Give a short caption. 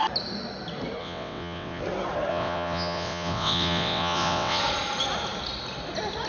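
Ultimate frisbee players calling and shouting to each other on an indoor court, with running steps and shoe squeaks on the wooden floor, echoing in a large sports hall.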